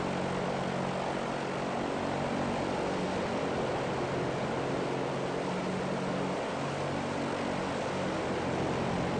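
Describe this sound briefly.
Lockheed P-38F Lightning's twin Allison V-1710 liquid-cooled V-12 engines running steadily with propellers turning.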